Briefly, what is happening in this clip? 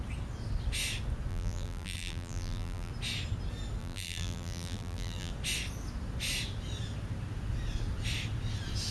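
A crow cawing.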